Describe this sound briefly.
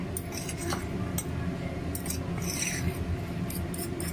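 Metal fork stirring and beating a thick corn-and-egg batter in a ceramic bowl: irregular clinks and scrapes of the fork against the bowl.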